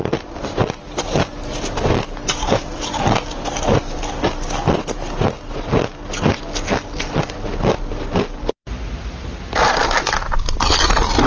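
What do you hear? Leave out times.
Close-miked crunching of ice being bitten and chewed: dense, irregular cracks.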